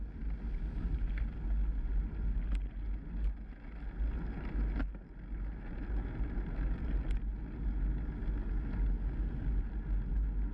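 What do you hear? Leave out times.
Steady, loud low rumble of wind and road noise on the microphone of a camera riding on a bicycle, with a few sharp knocks scattered through it.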